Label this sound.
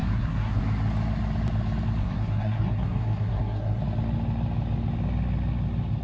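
diesel engine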